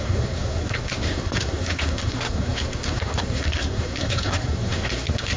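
Small knife slitting raw bitter gourds lengthwise: faint, irregular crisp clicks and crunches as the blade cuts through the firm skin and flesh, over a low steady hum.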